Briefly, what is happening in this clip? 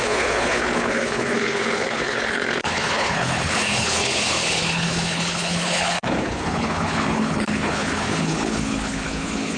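Motor scooter engines running hard as the scooters sweep through a bend, each at a fairly steady high pitch with some rising and falling revs. It comes as a string of separate pass-bys, each breaking off suddenly into the next, about seven in all.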